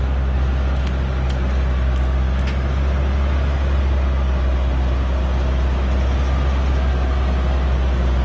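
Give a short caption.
Old-model Hoa Mai truck's diesel engine running steadily under a load of acacia logs as it creeps down a dirt forest track, growing gradually louder as it comes close.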